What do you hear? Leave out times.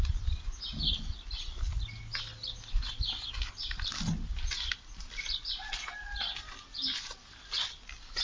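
Small birds chirping over and over in short high calls.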